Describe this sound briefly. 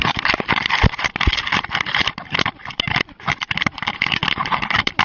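Constant rubbing and knocking from a GoPro Hero2 in its waterproof housing, jostled on the body of a running Doberman.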